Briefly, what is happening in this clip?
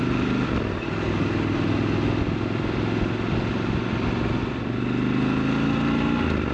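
Triumph Scrambler 1200 XC's 1200 cc parallel-twin engine heard from the saddle while riding, its revs climbing, falling back and climbing again several times.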